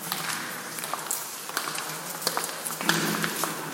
basilica, Novigrad, Croatia - walk inside
19 July, 11:44